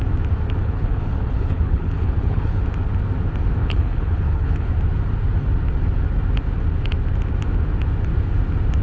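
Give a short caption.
Road noise inside a moving car's cabin: a steady low rumble of tyres and engine at highway speed.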